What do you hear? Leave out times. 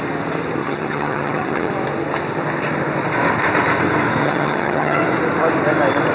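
Steady hissing and crackling from power cables burning on a utility pole.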